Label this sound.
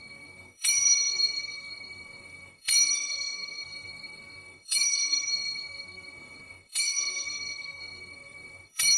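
bell chime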